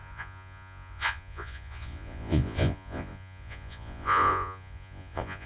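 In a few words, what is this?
soldering gun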